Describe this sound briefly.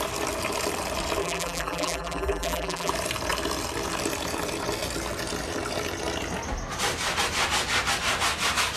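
Soapy clothes being scrubbed by hand on the ribbed washboard of a laundry sink.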